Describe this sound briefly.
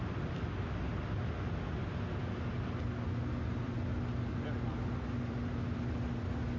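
Steady low electrical-sounding hum on two notes over an even rushing noise, the drone of a riverside brick powerhouse's machinery and water.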